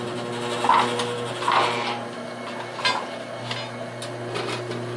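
Clunks and scrapes of steel parts on a drum-built roaster being handled: three sharp ones about one, two and three seconds in, and a few lighter ticks afterwards. A steady mechanical hum runs underneath.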